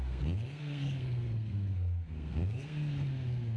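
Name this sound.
car exhaust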